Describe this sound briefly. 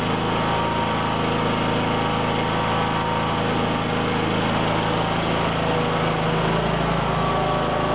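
Kohler Courage engine of a 2010 Troy-Bilt Bronco lawn tractor running steadily, with the mower deck turning.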